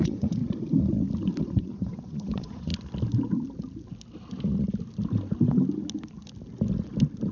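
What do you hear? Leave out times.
Muffled sound of water from a camera held underwater while snorkeling: a low churning rumble that swells and fades unevenly, with scattered clicks and knocks against the housing.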